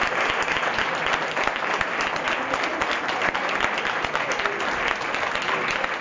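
Audience applauding: dense, steady clapping from a hall full of people.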